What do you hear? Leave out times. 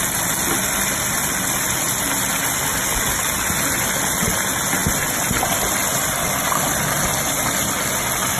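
Yogurt-marinated chicken sizzling in hot oil in a kadai on high heat, with a few knocks of a wooden spatula against the pan. The sizzle slowly grows quieter.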